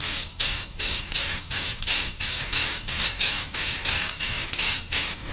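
Aerosol can of metallic silver spray paint sprayed in short hissing bursts, about three a second, misting a light coat onto the wood. The bursts stop just before the end.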